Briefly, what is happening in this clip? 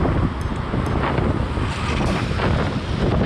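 Wind rushing over the microphone of a moving scooter, with the hum of road traffic from trucks and cars passing on a busy multi-lane road.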